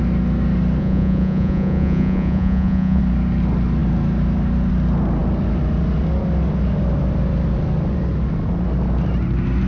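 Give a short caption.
Off-road vehicle engine running steadily while riding. Its pitch wavers slightly.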